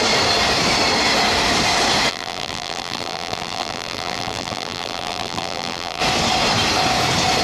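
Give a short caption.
Level-crossing alarm bell ringing in a steady pulse while an EF66 electric locomotive and a long container freight train pass at speed, the wagons rumbling and clacking over the rail joints.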